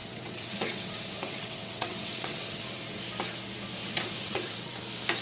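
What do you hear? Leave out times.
Chorizo, onion and garlic sizzling in a hot oiled frying pan while a long metal spoon stirs, clicking and scraping against the pan.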